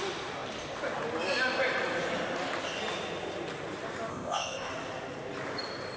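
Table tennis ball being struck by rubber bats and bouncing on the table in a rally, a series of sharp pings echoing in a large sports hall, with more ball pings from other tables and voices in the background.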